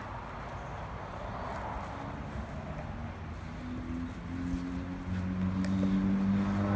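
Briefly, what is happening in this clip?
Dog batting and nosing a ball across grass, with scattered soft knocks and clicks from its paws and the ball.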